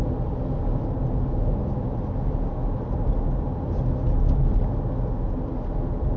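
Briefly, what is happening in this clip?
Cabin noise of a 2013 Porsche Cayenne 3.0 V6 diesel on the move.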